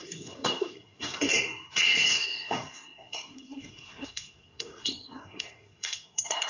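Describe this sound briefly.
Metal spoon and ladle clinking and scraping against metal cooking pans and bowls: a string of short, sharp clinks.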